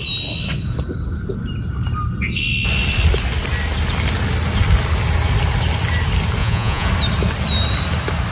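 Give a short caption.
Wild birds chirping and calling over a steady low rush.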